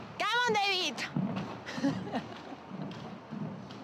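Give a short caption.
A man and a woman talking indistinctly over low street noise.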